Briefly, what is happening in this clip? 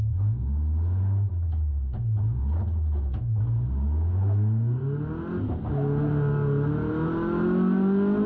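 BMW drift car's engine heard from inside the cabin.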